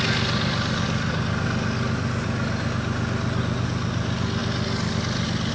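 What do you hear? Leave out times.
Diesel freight locomotive's engine running at low throttle with a steady low drone as the train creeps forward.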